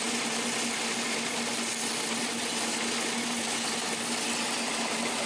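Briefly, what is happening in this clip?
Belt sander running steadily with a constant motor hum, while a small block of wood is held by hand against the moving belt and sanded round into a knob.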